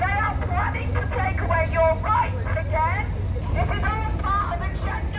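Speech too indistinct to make out, running on with short pauses over a steady low rumble.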